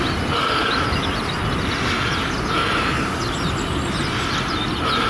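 Outdoor background noise, a steady hiss with a few brief swells, with faint bird chirps.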